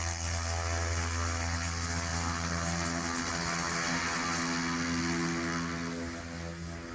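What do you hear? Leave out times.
Cessna 208B Caravan's single Pratt & Whitney PT6A turboprop running as the plane taxis.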